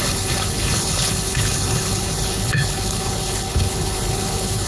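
Food sizzling as it fries in a pan, with a steady faint hum underneath and small clicks. One sharp, ringing clink about halfway through.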